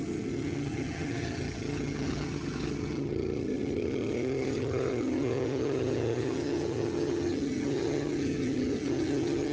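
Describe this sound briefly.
Motorcycle engine running steadily.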